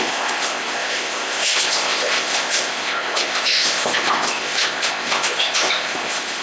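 Cutlery and plates clinking at a dining table over steady background noise, with a run of sharp clinks from about one and a half seconds in.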